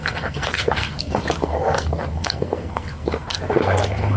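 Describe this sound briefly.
Two people eating chicken curry and luchi by hand: faint chewing and biting, with many quick soft clicks and mouth smacks, over a low steady hum.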